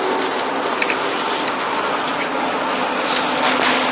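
Stationary Roslagsbanan electric commuter train standing at the platform with its doors open: a steady electrical buzz from its onboard equipment. The buzz drops to a lower tone near the end, with a few faint clicks.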